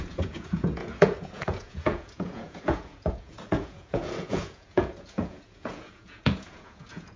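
A dog panting in quick, uneven breaths close to the microphone.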